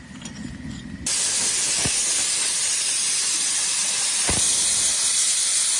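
Steam hissing from the 5-inch gauge Black 5 model steam locomotive as its coal fire raises steam: a loud, even hiss that starts suddenly about a second in and cuts off about five seconds later, over a quieter low steady hum.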